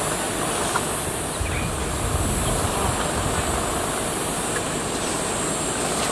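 Steady high-pitched insect buzzing over a low, even background noise.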